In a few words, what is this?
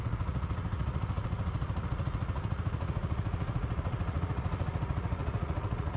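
boat engine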